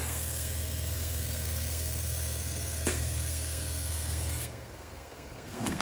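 Hot melt glue handgun with a swirl spray nozzle, hissing steadily as compressed air swirls the glue out in a spray, over a low hum. Hiss and hum cut off together about four and a half seconds in. There is a single click near the middle and a short knock near the end.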